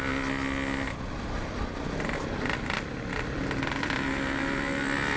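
Yamaha RX King's 135cc two-stroke single-cylinder engine running at fairly steady revs through its stock-style aftermarket muffler while the bike is ridden.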